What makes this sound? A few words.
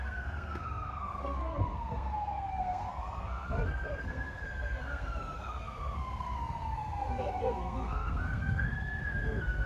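siren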